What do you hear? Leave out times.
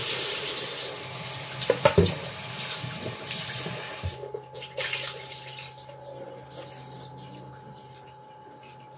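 Kitchen tap running into a stainless steel sink as raw chicken pieces are rinsed in a bowl, with scattered clunks of the bowl and hands against the sink.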